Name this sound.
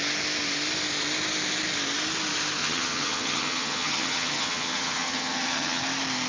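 tractor engine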